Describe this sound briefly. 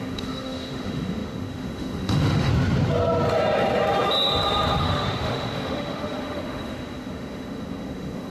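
Volleyball rally in a large echoing sports hall: the ball is struck and hit again and again with sharp thuds.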